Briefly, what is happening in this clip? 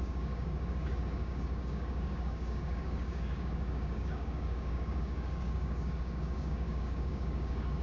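Interior of an articulated city bus standing in traffic: a steady low engine rumble at idle.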